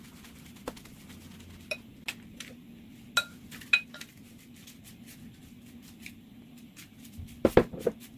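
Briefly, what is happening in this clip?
A spoon knocking and scraping against a ceramic bowl while lettuce leaves are tossed and scooped out, an irregular series of sharp clinks and taps.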